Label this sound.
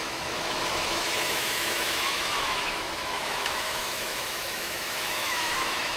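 vacuum mop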